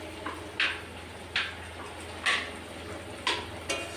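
Metal spatula scraping and knocking against a steel kadai as chicken and potato curry is stirred over the heat: about six short scrapes, roughly one a second, over faint frying.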